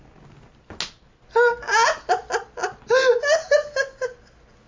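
A person laughing in a run of short, high-pitched bursts that starts about one and a half seconds in and lasts about three seconds, after a single sharp click.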